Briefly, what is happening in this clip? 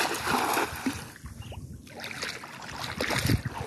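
A cast net thrown out over a shallow river.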